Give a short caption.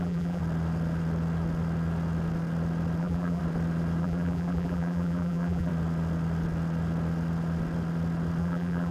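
Suzuki DL650's V-twin engine running steadily at cruising speed, with a constant rush of wind and road noise.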